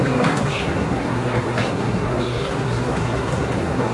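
A few faint, scattered clicks from a laptop being operated, over a steady low room hum.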